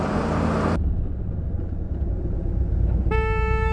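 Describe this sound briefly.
Motorcycle engine running steadily under riding wind noise, with a vehicle horn honking.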